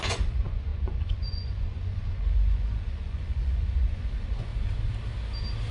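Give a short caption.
A steady low rumble.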